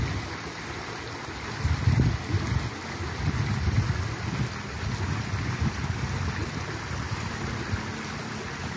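Wind buffeting the microphone in low, uneven rumbles, strongest about two seconds in, over a steady outdoor hiss.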